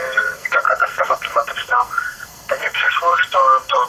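A person talking in short phrases, heard thin and narrow like speech over a telephone line, with no bass and no treble.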